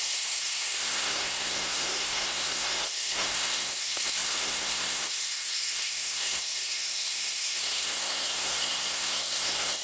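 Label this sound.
cutoff tool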